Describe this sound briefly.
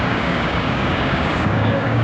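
Road traffic: cars and buses passing on a town street.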